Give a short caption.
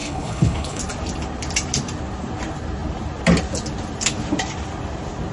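Scattered light clicks and knocks over a low steady room hum.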